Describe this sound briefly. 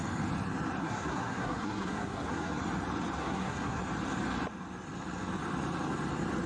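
LPG gas torch burning with a steady rushing noise, its flame played over a steel bicycle frame to burn off the paint.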